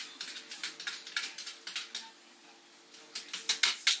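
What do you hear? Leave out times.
Cat's paw and claws tapping and scrabbling against a round glass-like fish tank.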